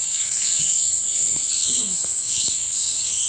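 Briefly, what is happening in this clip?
Guinea pigs eating dry seed mix from a glass bowl, with rapid, irregular crunching, over a constant high-pitched hiss.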